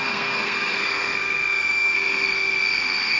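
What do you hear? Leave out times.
Rolls-Royce Dart turboprop engines of a taxiing Vickers Viscount, a loud, steady high-pitched whine over propeller and engine noise.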